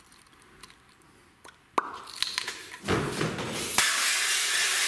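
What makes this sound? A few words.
packaging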